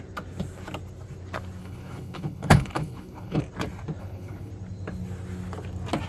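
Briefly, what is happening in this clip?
Plastic push-in trim clips popping and snapping as the interior trim panel of a Jeep Grand Cherokee WJ liftgate is pulled loose.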